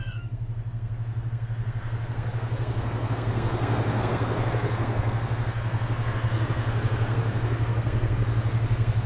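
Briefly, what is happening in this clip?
Sea waves washing in.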